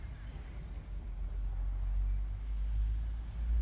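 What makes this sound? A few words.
wind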